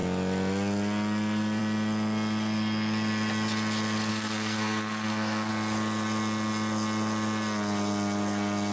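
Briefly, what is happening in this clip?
Motors of a radio-controlled model Airbus A320 running as it comes in to land.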